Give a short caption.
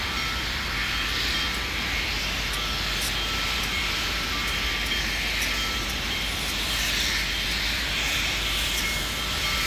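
Union Pacific Big Boy 4014 steam locomotive working up a mountain grade: a steady, unbroken roar of exhaust and running gear.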